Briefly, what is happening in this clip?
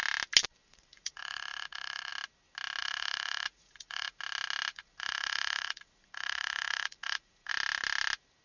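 Bursts of rapid mallet strikes on a steel leather background stamp, the leather laid on a granite slab.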